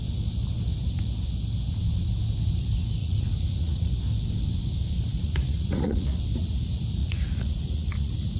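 Steady high buzz of cicadas, with scattered light clicks of a diamond-painting drill pen tapping resin drills onto the canvas and a brief louder clatter about six seconds in.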